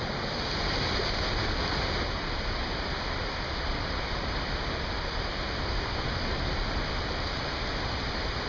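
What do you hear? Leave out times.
Heavy seas rushing and breaking against a rocky shore: a steady rush of water.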